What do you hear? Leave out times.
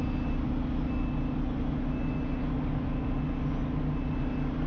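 Side-load garbage truck's engine running steadily under a regular high-pitched warning beep.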